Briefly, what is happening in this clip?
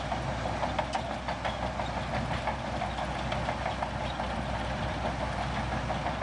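Shantui DH17C2 bulldozer's diesel engine running steadily, with a rapid metallic clatter from its steel tracks as it works in sand.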